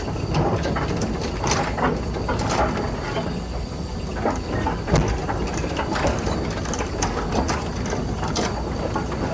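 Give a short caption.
Komatsu tracked hydraulic excavator with its diesel engine running as it moves, steel track links and undercarriage clanking and clicking irregularly over the steady engine rumble.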